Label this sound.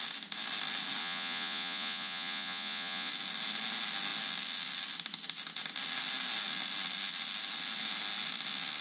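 welder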